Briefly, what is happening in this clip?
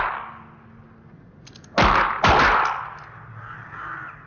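Shots from TOZ-8 .22 small-bore rifles fired by several shooters lying prone, about a dozen in all, some alone and some in quick runs of two or three, each ringing out with an echo off the range's walls.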